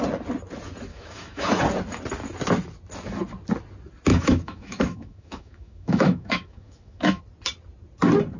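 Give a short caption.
Handling sounds on a plastic folding table: a padded carry bag is set down and opened with fabric rustling, and a cast iron Dutch oven, its lid and plastic containers are set down.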